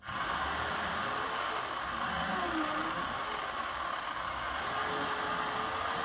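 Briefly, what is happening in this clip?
Corded electric drill boring into a wooden plank. It runs in four long stretches with short stops, and the motor's pitch dips and recovers as the bit bites into the wood.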